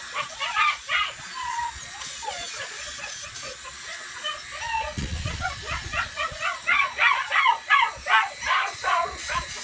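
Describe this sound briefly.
Puppy yelping and whining in repeated short, high cries while its nails are ground with a Dremel rotary tool, whose faint steady whir sits underneath.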